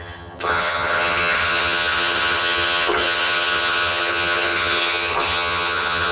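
Electric water-methanol injection pump switched straight on from a battery about half a second in, then running steadily as it pushes water through a 500cc atomising nozzle, with two brief clicks a couple of seconds apart.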